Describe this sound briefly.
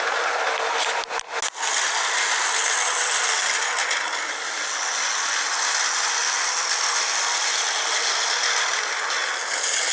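Battery-operated Tomy Plarail toy high-speed train running on blue plastic track: its small motor whirs and its wheels rattle steadily.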